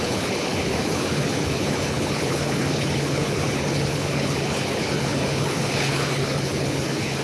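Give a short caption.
Swollen river rushing, a loud, steady, even roar of fast-flowing water.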